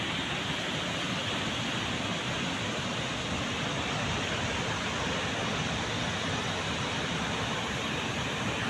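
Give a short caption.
Water rushing steadily through a dam's open spillway gates as the reservoir releases floodwater. It makes one constant noise with no breaks.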